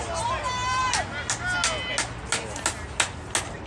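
Rhythmic hand clapping, eight sharp claps at about three a second, starting about a second in and stopping just before the end, with voices calling out faintly around it.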